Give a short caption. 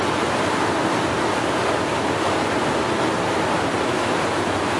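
Steady rushing noise of waves and wind, even in level with no rise or fall.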